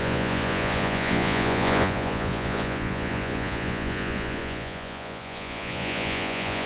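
Lake Superior waves washing in over a sand-and-pebble shore among boulders, with a little wind on the microphone. A wave surges louder about one and a half seconds in, and the surf builds again near the end.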